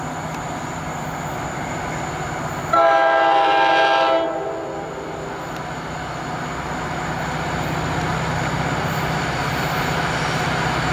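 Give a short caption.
NJ Transit diesel-hauled commuter train approaching and passing. Its horn sounds a long blast, a short one and another long one.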